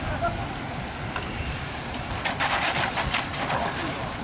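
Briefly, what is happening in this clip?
Radio-controlled on-road race cars running on the track, their motors whining high and gliding up and down in pitch as they speed up and slow through the corners.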